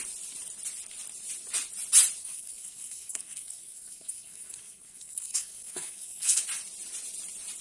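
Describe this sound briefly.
A spoon stirring flour into thick Easter bread dough in a bowl, with irregular scrapes and knocks of the spoon against the bowl.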